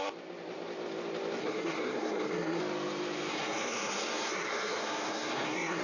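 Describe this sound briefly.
Kawasaki 750 H2 two-stroke triple motorcycles riding past one after another, their engines rising and falling in pitch as they rev through the gears and go by. The sound breaks off abruptly a few times as one pass gives way to the next.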